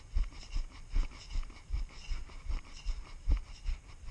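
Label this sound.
footsteps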